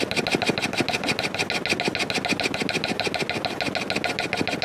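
Steel plane iron stropped rapidly back and forth on a leather strop charged with honing compound, a quick, even rhythm of short rasping strokes. It is the last honing stage, working off the burr and wire edge.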